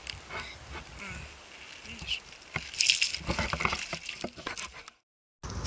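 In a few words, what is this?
handling noise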